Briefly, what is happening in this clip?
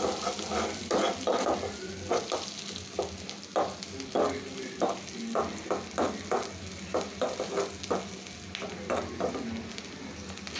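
Chopped garlic and green chilies sizzling in hot oil in a karahi, with a spatula stirring and scraping the pan in quick repeated strokes.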